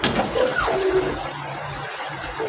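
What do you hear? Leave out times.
Fish stew bubbling in a cooking pot, with several sharp clinks of a utensil against the pot.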